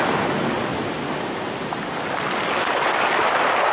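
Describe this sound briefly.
Ocean surf breaking and washing on the shore, swelling and fading in about five surges.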